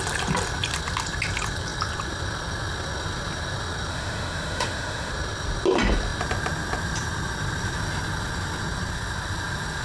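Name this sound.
sink water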